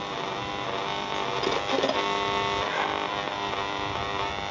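National RX-5135 radio cassette recorder on its second shortwave band, hissing with several steady whistling tones as the dial is tuned between stations, with a brief burst of crackle about two seconds in.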